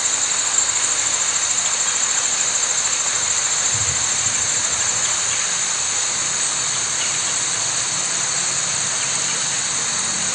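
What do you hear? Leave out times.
A steady, high-pitched chorus of insects that continues without a break. There is no rumble from the eruption.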